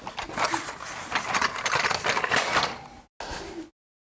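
Irregular clicking and rattling from small diecast model cars and their packaging being handled close to the microphone. The sound breaks off briefly a little after three seconds, then cuts out abruptly to dead silence just before the end.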